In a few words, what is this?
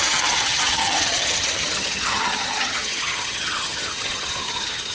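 aerosol can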